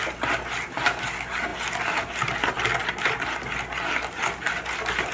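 A utensil beating eggs, sugar and melted butter by hand in a plastic mixing bowl: quick, even strokes that click and scrape against the bowl, stirring until the sugar dissolves.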